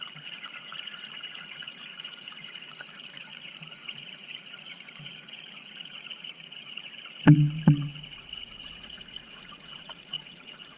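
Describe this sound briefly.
Steady trickling water noise inside a goldfish aquarium, picked up by a submerged action camera.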